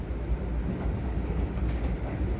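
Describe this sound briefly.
Cabin noise of a Keio 5000-series electric commuter train running along the line: a steady low rumble with irregular clicks from the wheels on the rails.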